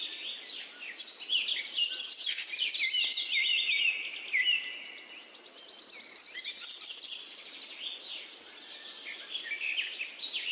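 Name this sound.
bird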